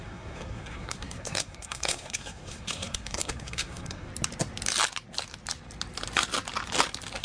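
Foil Pokémon trading card booster pack wrapper crinkling and crackling in the hands as it is worked open, with denser bursts of crackle in the second half.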